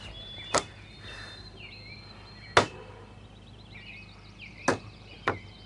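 Four sharp clicks or knocks, a second or two apart, over faint high chirping in the background.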